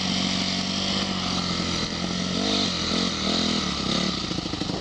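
Motocross bike engine running under the rider, heard close up from goggles worn by the rider, over a steady hiss. It holds one pitch, then revs up and back down three times in quick succession from about halfway in.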